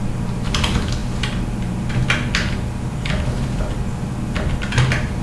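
Computer keyboard and mouse clicks: irregular single taps, some in quick pairs, over a low steady hum.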